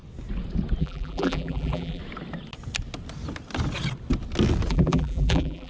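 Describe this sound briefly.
Handling noises on a fishing kayak: a few sharp clicks and a run of knocks and rustles as rod, reel and gear are moved about, with low wind rumble on the microphone.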